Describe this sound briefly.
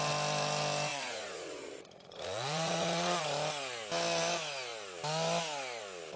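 Husqvarna two-stroke chainsaw cutting up tree limbs. The engine revs up and drops back to idle again and again.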